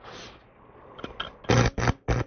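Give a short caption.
Stick welding with a buzz-box arc welder.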